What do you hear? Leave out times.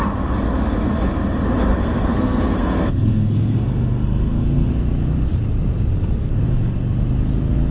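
Motorcycle riding heard from on-bike cameras, with wind and road noise. First comes a Yamaha MT-03 660cc single-cylinder.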